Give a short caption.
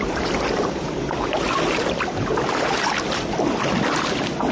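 Rushing, splashing river water, a steady noisy wash broken by many small irregular splashes.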